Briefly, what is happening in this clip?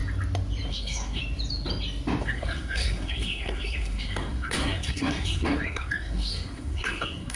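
Small birds chirping repeatedly in the background, with a few sharp clicks from a small plastic-and-metal lamp being handled, over a low steady hum.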